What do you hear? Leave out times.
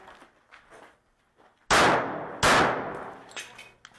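Sig Sauer Emperor Scorpion 1911 pistol firing .45 ACP.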